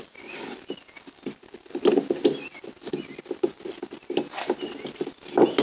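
A chainsaw's plastic recoil starter housing and its wound-up recoil spring being handled and worked into place on a wooden bench: irregular scraping, rubbing and light clicks, with a sharp click a little before the end.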